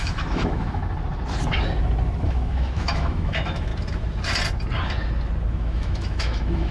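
Heavy lifting chains clinking and rattling against metal as they are passed over a truck axle and hooked up, a scattering of sharp clinks, over a steady low engine rumble.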